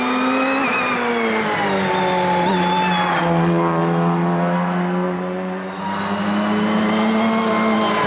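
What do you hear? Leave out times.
VW Polo G40 1.4 hillclimb race car's engine at full throttle. Its pitch climbs and drops several times as it revs up through the gears, with brief lifts in between.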